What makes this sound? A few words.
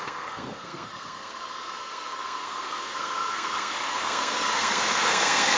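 freight train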